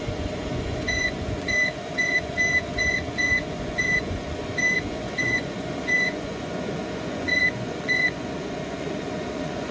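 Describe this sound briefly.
Key beeps from an 8 kW off-grid solar inverter's front panel as its buttons are pressed to step through the display readings: about fourteen short, high beeps, several in quick runs, over a steady hum.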